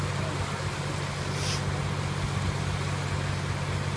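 Tow truck's engine running steadily with a low, even hum, powering the winch that is dragging a submerged car out of the river.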